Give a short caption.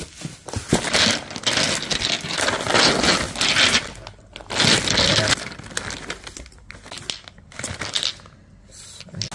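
Unboxing noises in irregular bursts: a cardboard box being opened, packing tape tearing, and bubble wrap and plastic bags of glass marbles crinkling as they are pulled out, with a few dull thuds of the box being handled.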